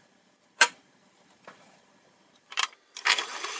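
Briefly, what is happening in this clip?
Metal lathe turning a Land Rover wheel hub with its brake disc, sped up many times. A few scattered clicks and knocks of parts being handled come first.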